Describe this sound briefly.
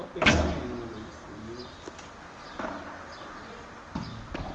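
Padel rally.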